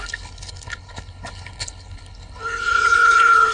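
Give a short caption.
An animal calling over and over.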